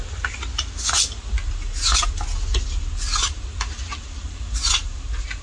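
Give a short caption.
Tarot cards being dealt one at a time onto a cloth-covered table.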